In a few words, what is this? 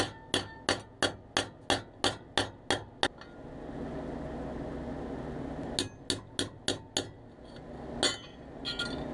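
sanding sponge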